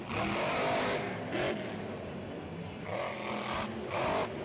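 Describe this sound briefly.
Monster truck's supercharged V8 revving hard.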